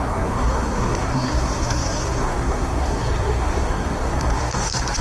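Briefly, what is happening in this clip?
Jet engines of a distant Airbus A320-214 running at idle as it taxis, a steady low rumble.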